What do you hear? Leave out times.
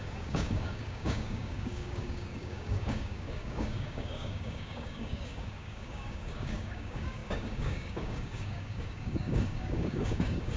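Passenger train coach running at speed, its wheels clattering over rail joints and points with a steady rumble underneath.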